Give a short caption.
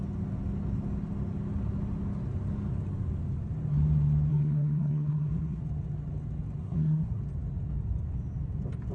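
Truck engine running as it drives along a gravel road, heard from inside the cab, with tyre and road rumble underneath. The engine note shifts up and down between a few steady pitches as the load and gears change.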